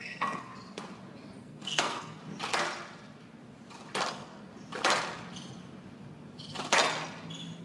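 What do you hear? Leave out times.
Squash rally.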